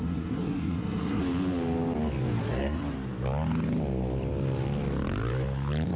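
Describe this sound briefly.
Motocross bike engines revving hard, the pitch rising and falling as the throttle is opened and shut, with quick rising blips as the bikes go over a jump.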